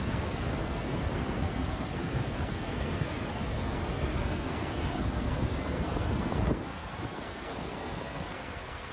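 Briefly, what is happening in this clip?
Tad Yuang waterfall in heavy flow: a steady, even rush of falling water and spray, with wind on the microphone.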